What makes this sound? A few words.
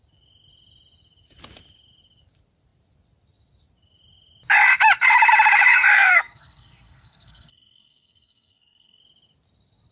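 rooster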